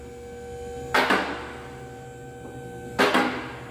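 Short whooshing bursts of noise come at a steady pace, about one every two seconds, two inside this stretch. Each one hits sharply with a double peak and fades over about half a second. A faint steady whine runs underneath.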